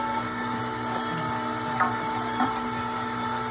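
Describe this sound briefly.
Electric meat grinder running steadily as ground venison is pushed out of its spout into a plastic freezer bag, with a few short clicks and crinkles from the bag and hand.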